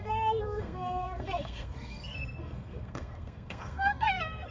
Cholula
dans le jardin public, ambiance "1-2-3 soleil..."